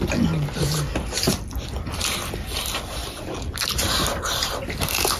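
Close-up eating sounds: chewing and crunchy bites, with scattered small clicks and crackles.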